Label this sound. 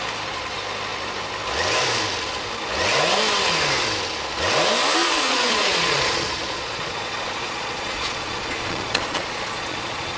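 motorcycle engine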